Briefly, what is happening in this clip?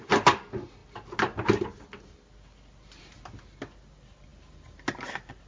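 Irregular knocks, clicks and scraping as the heavily loaded wire rack of a Candy CDIM 5756 dishwasher is handled, its plates and pans knocking together and against the basket.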